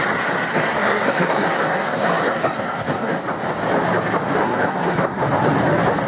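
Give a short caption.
Two steam locomotives, an LNWR Coal Tank and an LNWR Super D, double-heading a passenger train past at work.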